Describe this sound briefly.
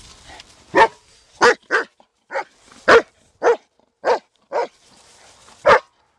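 A black German Shepherd barking.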